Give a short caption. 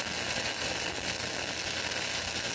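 Flux-core wire-feed welding arc crackling steadily while a crack in a cast iron engine block is welded shut.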